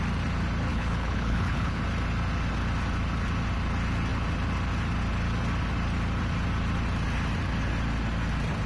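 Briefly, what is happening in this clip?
Auto-rickshaw engine running steadily as the three-wheeler drives along, heard from inside its open cabin with a steady rushing noise of road and passing air.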